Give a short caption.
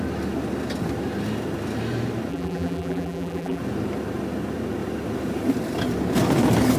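Off-road 4x4 engines running in deep snow.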